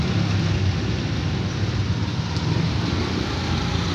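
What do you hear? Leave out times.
Steady rain on a wet street while motor vehicles and motorcycles pass with a hiss of tyres on water.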